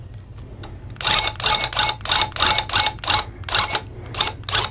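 Electric tufting gun running in short bursts, about three a second, as it punches yarn into the backing, starting about a second in.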